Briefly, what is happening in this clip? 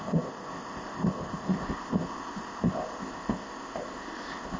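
Small Phillips screws being driven by hand with a screwdriver into a steel clamp: irregular clicks and light knocks of the bit and metal parts.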